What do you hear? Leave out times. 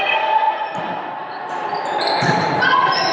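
Indoor volleyball rally on a hardwood gym floor: sneakers squeaking, players calling out, and the ball struck now and then.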